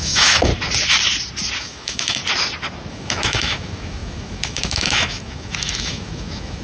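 Rotating bezel of a Citizen ADEC dive watch turned by hand, clicking in quick runs of four or five clicks, four times over. Before the clicks, fingers rub and give one knock while gripping the watch, the loudest sound here.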